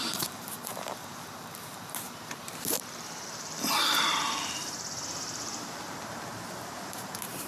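Handling noise from a phone camera being set down and propped up against the engine bay: a few sharp clicks and knocks, a double knock about two and a half seconds in, then a brief rustle about three and a half seconds in.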